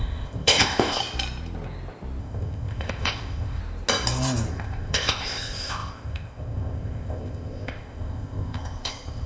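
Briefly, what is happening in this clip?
A spatula scraping and tapping quickly against a non-stick wok as tamarind rice with peanuts is stirred over the flame, with light sizzling.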